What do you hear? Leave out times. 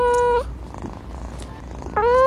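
A cat purring.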